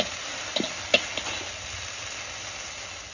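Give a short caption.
Ginger chicken stir-fry sizzling in a hot wok, with a few sharp metal clinks of a wire skimmer against the wok and plate as the food is scooped out.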